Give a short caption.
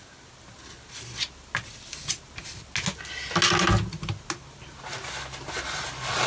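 A painting tool dabbing and scraping thick cold wax paint onto a panel.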